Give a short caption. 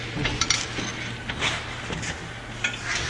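Scattered light metallic clinks and knocks from handling and work around the car, over a steady low hum.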